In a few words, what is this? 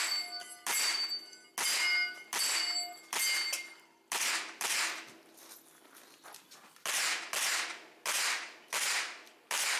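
gunshot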